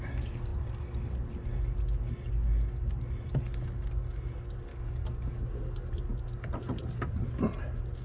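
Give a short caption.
Hands handling rubber hoses and a string under a truck's hood: faint rustling and light clicks.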